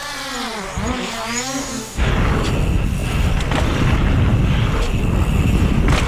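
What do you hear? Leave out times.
Racing FPV quadcopter's motors whining, the pitch swooping up and down with the throttle.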